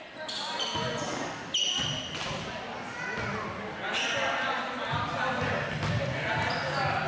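Players and spectators chattering, echoing in a gymnasium, with a ball bouncing on the court floor and a few short high squeaks about a half to one and a half seconds in.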